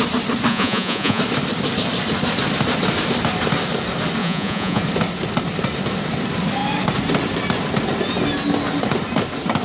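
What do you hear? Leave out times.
Passenger coaches of a steam-hauled train rolling past, their wheels clattering rapidly over the rail joints.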